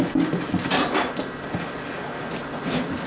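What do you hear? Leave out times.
A Siamese kitten clawing and batting at a cardboard box and its plastic packing-slip pouch: irregular scratching, scraping and tapping on the cardboard.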